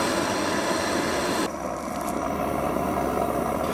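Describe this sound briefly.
Blowlamp-style fuel-burning engine preheater with a pressurised brass tank, burning steadily and blowing heat into a tracked vehicle's engine compartment to warm it for a cold start.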